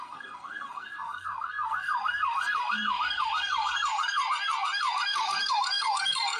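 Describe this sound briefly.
Police car siren in a fast yelp.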